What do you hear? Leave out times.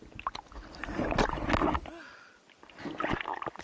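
Water sloshing and splashing right at a camera held at the waterline, in uneven bursts.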